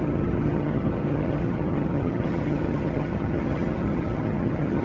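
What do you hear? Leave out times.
Car driving at a steady pace: continuous engine and tyre road noise with no sudden changes.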